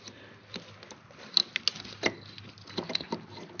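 Scattered light clicks and taps, about half a dozen at irregular intervals, as a BMW ASC actuator cable end is pushed by hand into its clip on the actuator.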